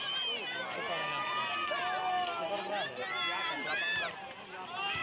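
Volleyball spectators shouting and yelling over one another, many voices at once, with a short dip in the noise about four and a half seconds in.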